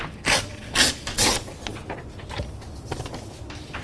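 Chalk writing on a chalkboard: three short scratchy strokes in the first second and a half, followed by fainter taps and scrapes.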